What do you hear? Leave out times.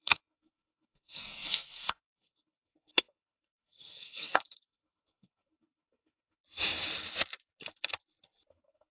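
Kinetic sand being cut.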